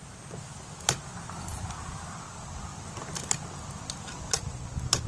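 About half a dozen light, sharp metallic clicks and clinks from handling a break-action Thompson Center Encore rifle, one about a second in and the rest close together in the second half.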